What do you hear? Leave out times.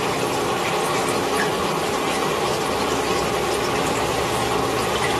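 A turtle tank's equipment running: a steady trickle and bubbling of water with faint drips, over a low steady hum.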